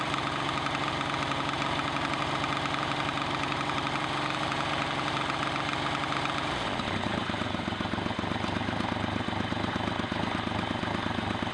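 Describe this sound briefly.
Yamaha XS750 air-cooled three-cylinder engine idling steadily, running on a freshly made oiled-foam air filter.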